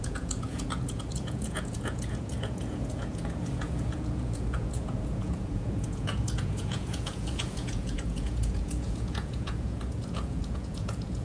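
Schnauzer puppy gnawing a raw chicken drumstick: quiet, irregular clicks and crunches of small teeth on bone and meat, with a short lull in the middle.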